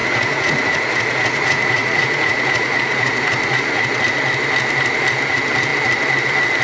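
Easymaxx compact sewing machine running steadily on battery power at its higher speed setting, stitching through denim, with a constant high-pitched whine.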